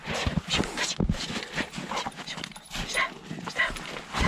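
A Labrador retriever playing in deep snow: irregular soft scuffs and crunches of its paws in the snow, mixed with the dog's own breathing and snuffling.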